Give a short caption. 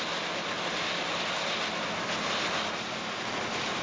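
Steady, unbroken machine noise from a Balemaster auto-tie cardboard baler and its air-conveying system running, with a couple of faint steady hums under it.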